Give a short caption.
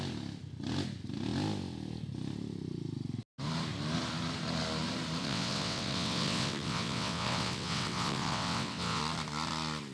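Dirt bike engine revving up and down in repeated bursts while climbing a slippery muddy slope.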